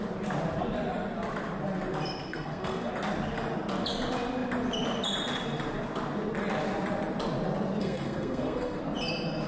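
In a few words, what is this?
table tennis ball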